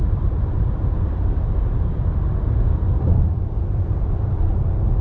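Steady low rumble of road and engine noise inside a car's cabin while driving along a highway.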